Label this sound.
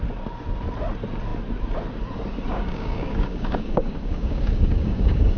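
bike riding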